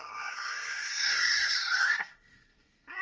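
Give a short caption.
A baby vocalizing in three long, high-pitched calls.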